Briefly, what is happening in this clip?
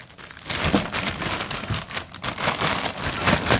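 Packing materials in a monitor box rustling and crinkling as a part is lifted out.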